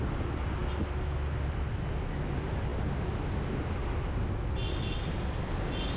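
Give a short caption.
Busy city road traffic, a dense steady rumble of engines, with several short vehicle horn toots.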